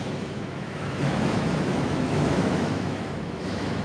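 Rushing noise of wind on the microphone, swelling about a second in and easing near the end.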